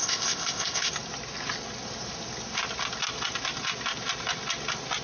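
Salt and pepper being shaken from a glass shaker over the grill: quick rattling shakes about four or five a second, breaking off for a second or two in the middle, over the low hiss of the grill fire.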